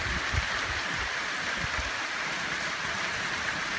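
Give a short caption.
Steady rain of a thunderstorm, an even hiss, broken by a few brief low thumps.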